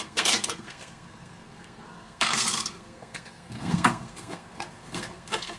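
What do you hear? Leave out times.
Small tools and parts handled on a repair workbench.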